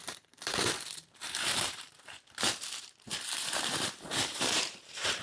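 Crinkly packaging being pulled open and handled, in repeated bursts of rustling.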